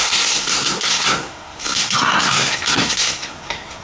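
Two Bichon Frisé puppies play-fighting on a hard tiled floor: paws and claws scrabbling and clicking rapidly, with a brief puppy yap about two seconds in.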